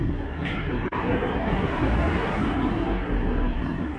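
Road traffic passing close by: a steady low rumble of engines and tyres, louder from about a second in.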